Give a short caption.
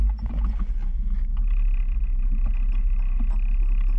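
Mercury outboard motor running with the boat under way, with heavy wind buffeting on the microphone.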